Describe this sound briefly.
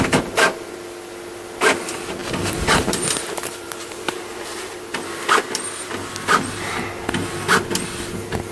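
Epson WP-4545 inkjet printer running a copy job at maximum density.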